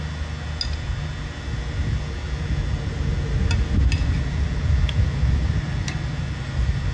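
A handful of light metallic clicks and clinks, the sharpest about four seconds in, as a wrench works on a milling machine's head bolts to loosen the head for re-tramming, over a steady low hum.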